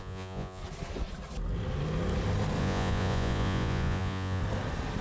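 Toyota Land Cruiser 100's 4.2-litre diesel engine working hard as the SUV pushes through deep snow; the revs come up about one and a half seconds in and are held.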